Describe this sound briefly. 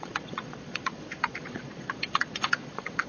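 Computer keyboard typing.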